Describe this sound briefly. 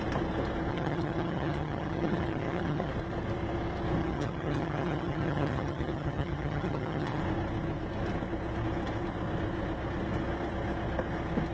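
Vehicle engine running steadily as it drives along a dirt road, heard from on board, with an even hum and no change in speed.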